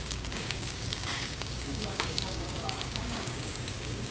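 Thin-sliced pork belly sizzling on a hot griddle: a steady frying hiss with scattered sharp crackles and pops.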